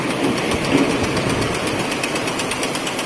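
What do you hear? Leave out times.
High-speed flatbed label die-cutting machine running, its cutting press stamping in a fast, even rhythm as the label web feeds through.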